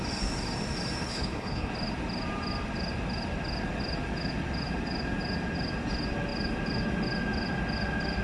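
A cricket chirping steadily at about four chirps a second over a faint low background rumble.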